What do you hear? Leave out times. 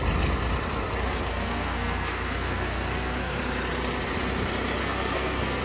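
Massey Ferguson 1035 DI tractor's three-cylinder diesel engine running as the tractor pulls away slowly.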